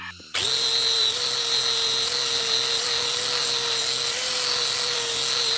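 Angle grinder starting up suddenly, then running steadily as its disc grinds a steel hex nut held in a vise.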